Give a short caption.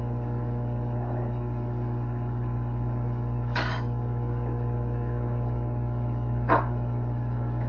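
Microwave oven running with a steady electrical hum, during a 12-minute cook of tortellini and couscous.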